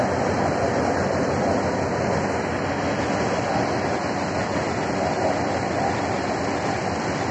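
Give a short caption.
Hitachi diesel-electric locomotive standing at the platform with its engine running, a steady, even roar with a faint hum.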